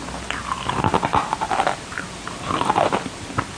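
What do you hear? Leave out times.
Close-up eating: a person biting and crunching a nutty sweet.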